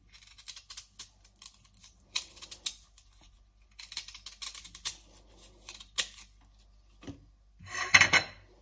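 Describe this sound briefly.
A knife cutting and scraping the thick waxed skin off cassava roots: irregular scrapes and small clicks.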